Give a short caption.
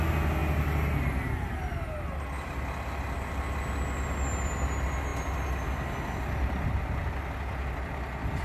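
Dump truck's diesel engine running.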